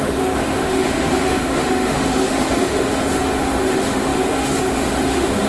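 Steady machinery hum of a machine shop: a low drone with a couple of held mid-low tones, one of them dropping in and out.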